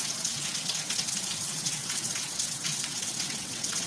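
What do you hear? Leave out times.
Steady rain falling, a dense, even patter of many small drops.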